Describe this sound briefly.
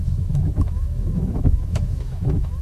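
Tesla Model 3 windshield wipers running on new standard blades: a steady low wiper-motor hum with the blades sweeping across the glass, gliding on it rather than rubbing.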